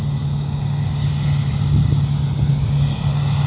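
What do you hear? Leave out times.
Combine harvester engine running at a steady working pitch, a low even drone, with wind rumbling on the microphone.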